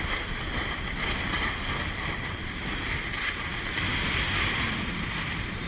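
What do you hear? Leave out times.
Skis hissing and scraping over packed, groomed snow during a downhill run, with wind rushing over the camera microphone. The noise rises and falls.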